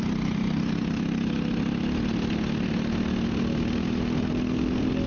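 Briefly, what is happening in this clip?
Cadet go-kart's small four-stroke engine running steadily under throttle, its pitch rising and dipping slightly.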